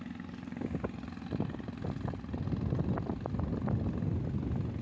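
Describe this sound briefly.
Small boat engine running steadily.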